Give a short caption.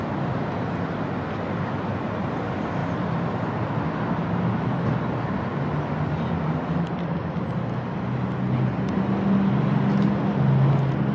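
Steady road traffic noise.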